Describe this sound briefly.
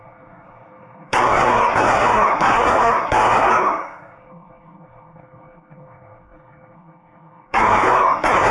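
CZ 75 Shadow pistol fired in strings of rapid shots, with pauses between the strings. The shots are loud enough to overload the microphone.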